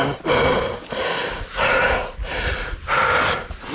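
A person breathing heavily close to the microphone, four loud, hard breaths spaced unevenly about a second apart, as after physical exertion.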